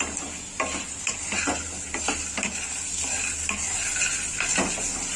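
A spatula stirring raw peanuts, soya chunks and chickpeas in a non-stick kadhai: irregular scrapes and clicks as the pieces are pushed against the pan, over a faint steady sizzle of frying.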